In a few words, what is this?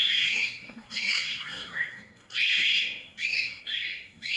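cockatiel chick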